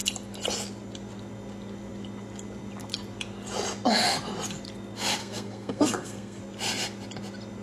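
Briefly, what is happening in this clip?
Slurping and sucking as thick lotus root starch drink with nuts is drawn straight from a tipped-up container.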